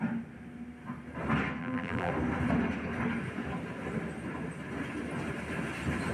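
SANY hydraulic excavator's diesel engine working under load, with rock clattering and a few sharp knocks as the bucket handles broken stone; loudest at the very start, then a steadier mechanical rumble.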